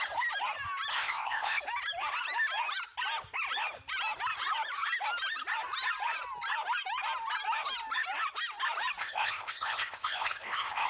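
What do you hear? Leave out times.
A pack of dogs barking and yelping without pause, many high voices overlapping, as they bait and lunge at a cornered tegu lizard.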